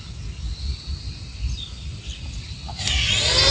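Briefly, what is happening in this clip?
Wind rumble on the microphone.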